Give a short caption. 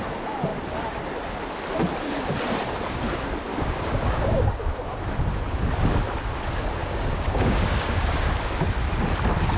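Rushing whitewater of a river rapid splashing around a moving canoe.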